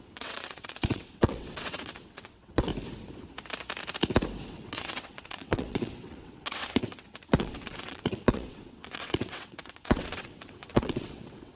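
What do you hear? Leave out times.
Legendary Fireworks' Treasure Island 20-shot fireworks cake firing shot after shot. It begins abruptly.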